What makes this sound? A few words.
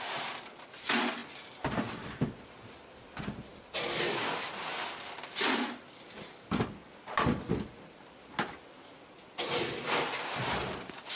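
feed pouring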